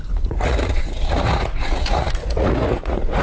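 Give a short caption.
Close-miked crunching of frozen passion fruit pulp ice, bitten and chewed in a steady run of rapid sharp crunches.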